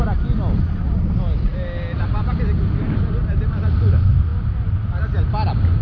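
Wind from a paraglider's flight buffeting the camera microphone as a steady low rumble. Faint voices come through underneath.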